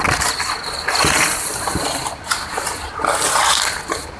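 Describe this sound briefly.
Footsteps crunching through dry leaf litter and undergrowth, with leaves and stems brushing past.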